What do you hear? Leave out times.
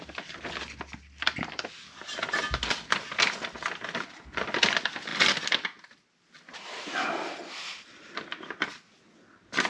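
Rubber steering rack boot being handled and worked onto the rack in nitrile-gloved hands: irregular crinkling, rubbing and clicking in bursts, with brief pauses.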